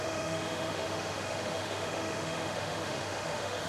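Steady fan-like machine hum with a few faint constant tones running through it, unchanging throughout.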